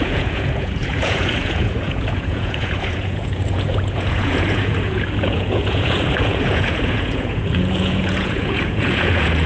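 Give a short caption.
Choppy river water splashing at the bank.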